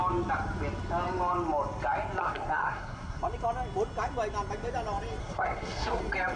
Speech > Solo speech
Bánh Su Kem Sữa Tươi 3000 Đồng Một Cái
Man sell food say 'Bánh su kem sữa tươi 3000 đồng nột cái. Bành Đôrêmon đặc biệt thơm ngon, một cái 5000’. Record use iPhone 7 Plus smart phone 2025.09.23 10:15
voice, food, male, sell, viet, business, man